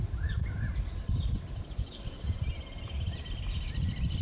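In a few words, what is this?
songbird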